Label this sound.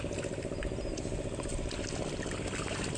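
water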